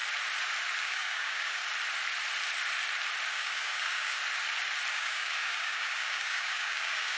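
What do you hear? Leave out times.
A steady, even hiss that switches on and off abruptly, with no rhythm or distinct events in it.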